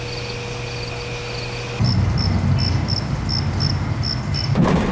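Crickets chirping at night, a faint, evenly spaced run of chirps about three a second over a low steady hum. About two seconds in the background gets louder and the chirps sit a little higher. Near the end they stop and a thump leads into room noise.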